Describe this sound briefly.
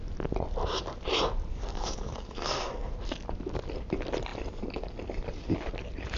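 A man chewing a mouthful of Philly cheesesteak close to the microphone: scattered soft clicks and smacks of eating.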